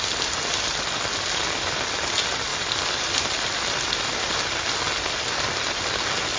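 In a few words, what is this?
rain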